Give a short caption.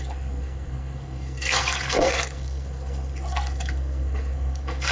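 Water poured into a wide aluminium pot and splashing in it.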